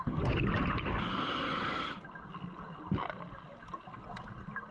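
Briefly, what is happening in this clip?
Scuba regulator breathing heard underwater.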